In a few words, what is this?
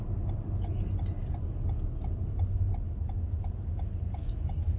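turn signal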